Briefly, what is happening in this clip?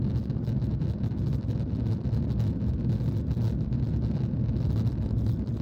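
Boeing 737-800 cabin sound at an over-wing window seat: its CFM56-7B turbofans start with steady tones.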